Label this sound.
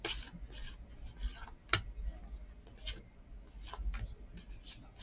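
trading cards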